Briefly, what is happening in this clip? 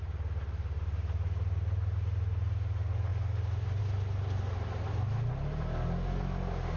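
Side-by-side UTV engine running hard.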